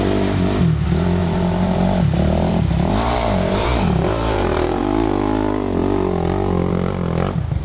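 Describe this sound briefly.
Dirt bike engine revving under load as a rider climbs a steep bank, its pitch swinging up and down with the throttle.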